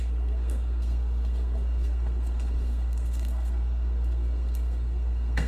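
Steady low electrical hum with scattered light clicks and taps of small objects being handled at a desk, and a sharper pair of clicks near the end.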